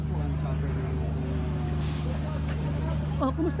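A vehicle engine drones steadily with faint voices behind it and a short hiss about halfway through; a man starts talking close by near the end.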